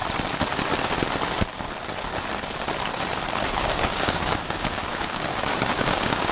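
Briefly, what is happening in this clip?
Steady rain falling on the fabric of a tent, heard from inside: a dense, continuous noise of many drops.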